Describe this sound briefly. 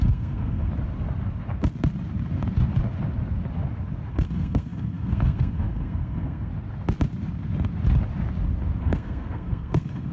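Aerial firework shells launching and bursting: a continuous low rumble of booms with frequent sharp cracks.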